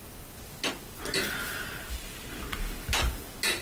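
Four faint sharp taps in two pairs, each pair about half a second apart: a hammer striking a chisel held to the hot steel bear's head to cut and flare the nostrils. A short hiss follows the second tap.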